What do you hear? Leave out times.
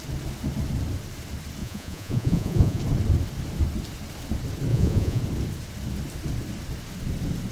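Steady rain with rolling thunder.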